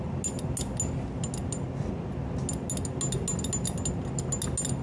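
Stirring rod clinking and scraping against the inside of a glass test tube in quick, irregular light ticks, busiest in the second half. This is hydrochloric acid being stirred into a dark precipitate.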